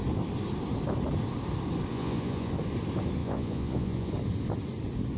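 Surf breaking and washing up on a sandy beach, a steady rushing of waves, with wind buffeting the phone's microphone in a low, fluttering rumble.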